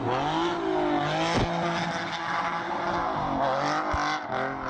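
Sports car engine revving up and down repeatedly as the car drifts, its tyres spinning and squealing in clouds of tyre smoke.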